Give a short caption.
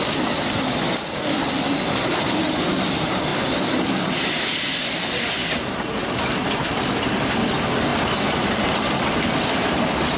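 Two narrow-gauge steam locomotives working hard with a passenger train: a steady hiss of steam with evenly spaced exhaust beats.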